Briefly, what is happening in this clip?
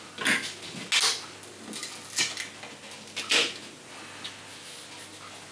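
Light, irregular clicks and taps of small model railway parts being handled and placed on the layout baseboard, about half a dozen.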